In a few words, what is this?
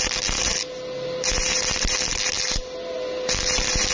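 arc welding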